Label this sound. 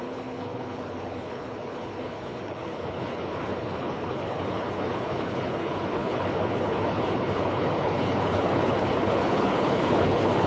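freight train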